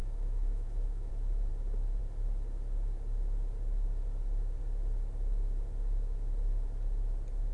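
A steady low rumble with no distinct events, the low background hum of the store's ambience.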